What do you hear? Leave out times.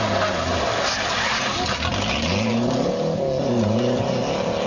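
Rally car going past hard, its engine rising and falling in pitch several times through gear changes and lifts.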